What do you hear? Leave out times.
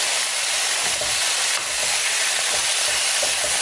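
Pork slices sizzling on a Korean barbecue grill plate: a steady hiss of meat and fat frying on the hot metal.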